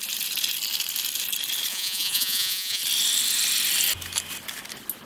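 Break-in oil being drained from a Predator 224cc engine, its drain plug spun out with a Milwaukee cordless tool. A steady hiss grows slightly and cuts off sharply about four seconds in, followed by a brief low hum.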